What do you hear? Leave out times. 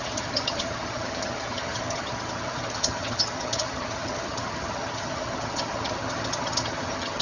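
Hot frying oil sizzling steadily with frequent, irregular sharp pops and crackles from freshly deep-fried bone-in beef short ribs.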